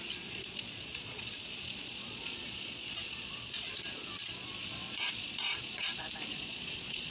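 Chopped pork sisig sizzling steadily on a hot metal sizzling plate, with metal scraping and clinking against the plate as the meat is pushed onto it; the clinks come thickest around five to six seconds in.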